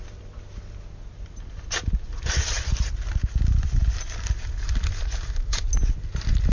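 Footsteps over rocks and loose beach stones: irregular knocks, clicks and scrapes, busier in the second half, with a brief rustle about two and a half seconds in.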